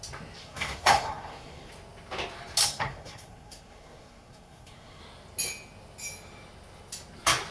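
Kitchen knife knocking and scraping on a wooden chopping board while the veins are cut out of liver: scattered sharp knocks and clatter, loudest about a second in and near the end, with a short ringing metal clink a little past halfway.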